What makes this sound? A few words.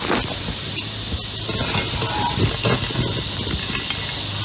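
shovel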